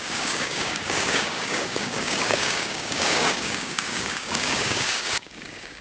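Nylon down booties rustling as they are pulled on over the feet, a hissing swish that swells and eases unevenly. It stops abruptly about five seconds in.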